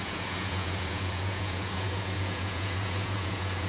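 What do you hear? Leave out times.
A 1970 Dodge Super Bee's 440 Six Pack V8.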